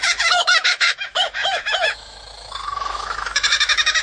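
Laughing kookaburra call: a fast run of rapid chuckling notes that breaks off about two seconds in. After a short, quieter pause, the same rapid kookaburra laughter starts again, this time from a superb lyrebird mimicking it.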